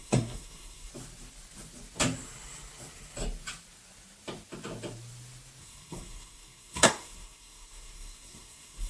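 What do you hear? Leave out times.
Hands working a towel bar's wall-mount hardware.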